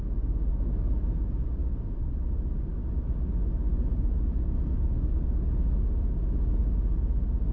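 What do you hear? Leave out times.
A car driving at speed.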